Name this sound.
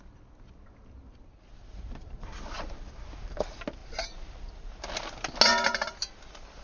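dishes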